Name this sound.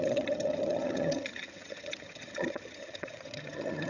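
water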